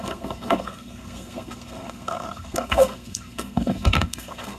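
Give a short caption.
Scattered plastic clicks and knocks from handling the taillight's bulb socket and wiring on the back of the black plastic taillight housing, as the amber bulb socket is worked loose with a twist.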